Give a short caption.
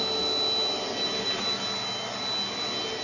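Dirt Devil Dynamite corded stick vacuum running steadily, a continuous motor whine and rush of air as it is pushed over a wood floor.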